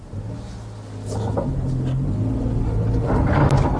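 Daihatsu Hijet kei truck's 660cc engine revving up under load on a hill start in soft mud, pitch climbing and getting loudest shortly before the end, then easing off as the truck fails to climb and bogs down.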